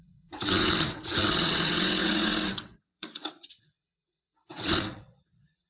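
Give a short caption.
Electric sewing machine stitching a seam in bursts.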